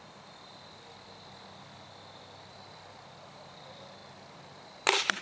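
A shot from a homemade rubber-band arrow shooter about four and a half seconds in: a sharp loud crack, then a second one a quarter second later as the arrow strikes low on the hay bale beside the target. Before it, a steady outdoor background with a faint high insect tone.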